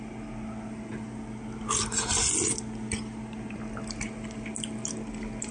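A person slurping a spoonful of borscht, one loud slurp about one and a half seconds in, followed by quiet chewing with a few small mouth clicks.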